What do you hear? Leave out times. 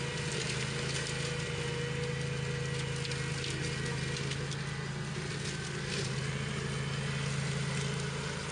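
OREC Rabbit Mower RM951 ride-on slope mower's engine running steadily under load on a steep slope while its blades cut through long grass and brush.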